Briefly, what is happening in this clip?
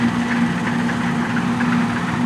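New Holland CR9.90 combine harvester running steadily while harvesting wheat: a constant engine and machinery drone with a steady low hum.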